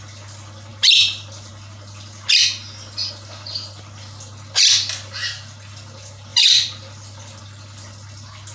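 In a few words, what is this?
myna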